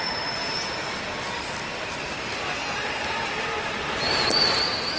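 Ballpark crowd murmuring steadily, with a thin high whistle-like tone near the start and again late on. Close to four and a half seconds in, a single sharp pop as the pitch hits the catcher's mitt for a called ball.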